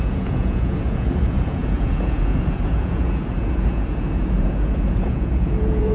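LNER Azuma class 800 bi-mode train running on its underfloor diesel engines as it moves off away from the level crossing, a steady low rumble.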